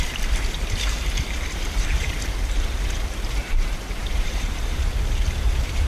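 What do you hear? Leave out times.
Low rumble of wind buffeting the camera microphone, with lake water lapping against the rocky shore and occasional light scrapes and knocks on rock as the climber moves.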